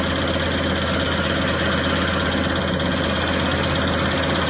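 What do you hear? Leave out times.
CR708 common rail injector test bench running a test on a Bosch injector, with rail pressure held at about 1600 bar.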